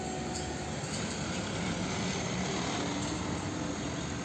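Diesel tanker truck driving along the road: steady engine and tyre noise, the engine note rising slightly about three seconds in.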